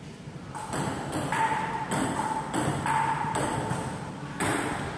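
Table tennis rally: the ball clicking back and forth off the paddles and the tabletop, about ten sharp clicks starting about half a second in, each with a brief ringing.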